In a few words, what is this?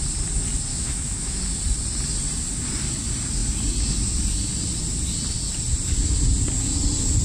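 insects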